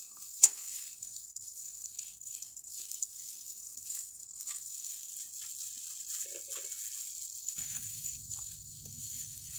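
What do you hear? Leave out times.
Eating and food-handling sounds: plastic-gloved hands picking at a fried tilapia and rice, heard as a steady high hiss with fine crackle.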